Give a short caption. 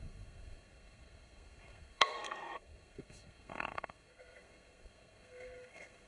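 Low wind rumble on the microphone.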